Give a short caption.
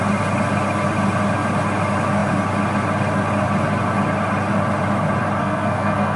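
Metal lathe running with a steady hum and gear whine while a carbide tool takes a light finishing cut along home-cast aluminium round stock.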